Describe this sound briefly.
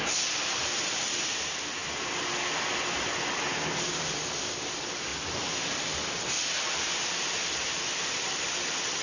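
Plastic-container forming press running with a steady, loud hiss of compressed air.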